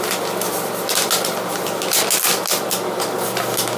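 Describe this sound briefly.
Paper Happy Meal bag crinkling and rustling in irregular crackles as it is handled and turned, over a steady background hum.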